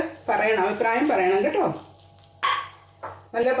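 A voice talking in short phrases, with a brief sharper sound about two and a half seconds in.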